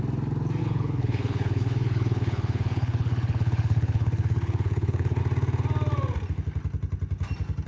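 ATV engine running steadily under load as it pushes a sprint car up a trailer ramp, dropping to a slower, choppier idle about six seconds in. A brief squeak comes just before the engine drops.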